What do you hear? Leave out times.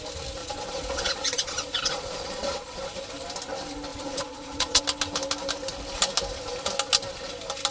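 Budgerigars chirping and chattering in a breeding room, with scattered small clicks and taps, over a faint steady hum.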